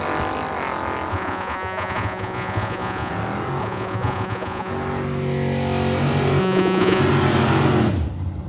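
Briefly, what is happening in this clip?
Drag cars launching hard off the line, the engine pitch climbing and levelling through the gears as they pull away down the strip and fade.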